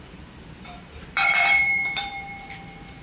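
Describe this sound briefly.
A puppy pushing a stainless steel bowl across a hardwood floor with its muzzle: two light clinks.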